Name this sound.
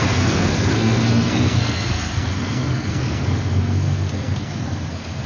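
engine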